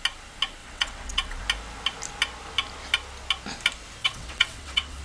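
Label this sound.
wall clock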